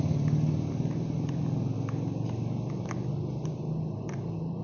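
Low hum of a passing motor vehicle's engine running and slowly fading away, with a few faint ticks in the middle.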